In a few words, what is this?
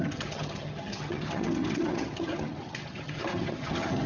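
rooster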